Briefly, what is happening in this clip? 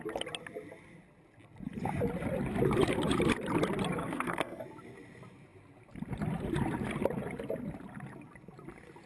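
Scuba diver's breathing heard underwater.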